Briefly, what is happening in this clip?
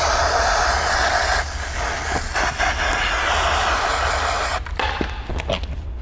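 Hands working paint protection film on a car hood.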